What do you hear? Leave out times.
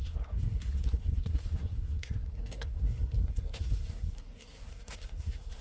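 Low rumble of wind on the microphone, with a few light clinks of a metal ladle stirring a cooking pot over a wood fire, and faint distant voices.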